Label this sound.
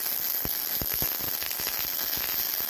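MIG welder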